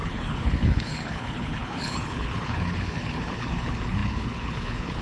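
Steady outdoor background noise with a low rumble, and a short low bump about half a second in. Three faint, short high chirps come about a second apart near the start.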